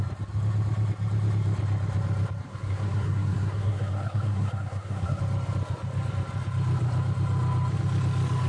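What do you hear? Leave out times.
BMW K1200LT's inline-four engine idling steadily.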